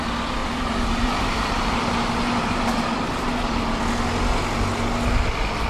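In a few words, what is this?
traffic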